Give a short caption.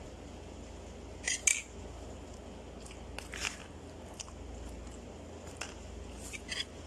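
Metal spoon clicking and scraping against a ceramic plate while rice is eaten.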